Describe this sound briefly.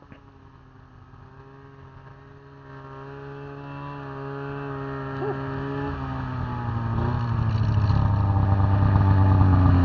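Snowmobile engine approaching, growing steadily louder as it comes closer.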